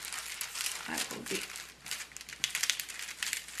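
Crinkling and rustling of plastic film and a stiff canvas as hands press and smooth it flat, a run of small crackles that thickens in the second half.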